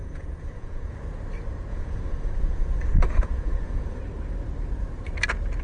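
Steady low rumble on the microphone with one loud sharp knock about three seconds in. Near the end comes a short cluster of clicks as a blue tit lands on the glass seed tray.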